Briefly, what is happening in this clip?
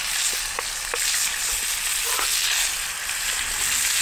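Bacon sizzling in a frying pan over a wood fire, a steady high hiss with a few sharp clicks scattered through it.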